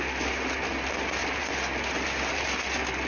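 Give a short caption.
Clear plastic AirPlus air-pillow packing cushion crinkling as it is handled, a few soft crackles over a steady background hum.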